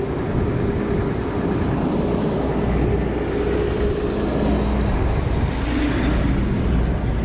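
Steady traffic noise from vehicles crossing the bridge, a low rumble that swells in the middle as a vehicle goes by.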